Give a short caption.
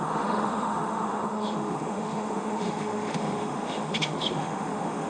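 Steady trickling of water.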